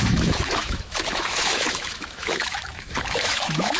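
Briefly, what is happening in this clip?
Hooked black sea bass thrashing and splashing at the water's surface beside the boat as it is reeled in, a run of irregular splashes.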